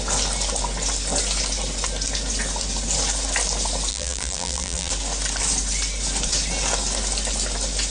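Chicken karahi gravy bubbling and sizzling in a steel pot as it is stirred with a spatula, a steady wet hiss with scattered small pops and clicks. The curry is being fried down after the yogurt went in, cooking until the oil separates.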